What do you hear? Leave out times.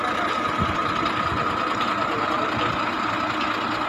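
Heavy machinery engine running steadily, with a steady whine over the engine noise.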